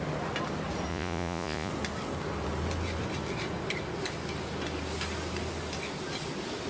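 Oyster omelette frying in a wok over a gas burner: steady sizzling, with the metal spatula clinking and scraping against the wok many times. A low rumble runs underneath and stops about five and a half seconds in.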